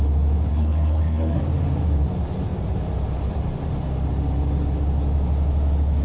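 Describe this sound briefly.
Diesel bus engine and road noise heard from inside the passenger saloon while the bus is on the move.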